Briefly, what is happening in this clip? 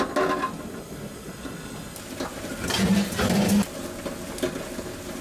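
A metal fork clinking and scraping against a stainless steel bowl in quick, irregular taps while tossing shredded cabbage with mayonnaise.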